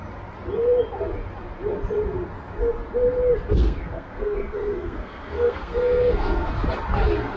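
A pigeon cooing in a series of low, rising-and-falling phrases, with one sharp thump about halfway through.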